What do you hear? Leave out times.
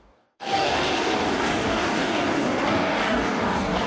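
Twin rear-mounted turbofan engines of a Gulfstream business jet climbing out after takeoff: a loud, steady jet noise with a whine that slowly falls in pitch.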